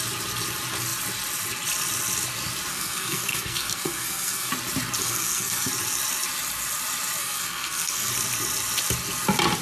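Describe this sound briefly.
Kitchen tap running steadily into a sink as a fish is rinsed and cleaned under the stream.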